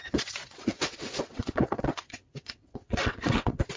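Irregular clicks and knocks of hands working a cabinet door's concealed metal hinges and screws, with a cordless drill being handled, densest about three seconds in. No steady drill motor is heard.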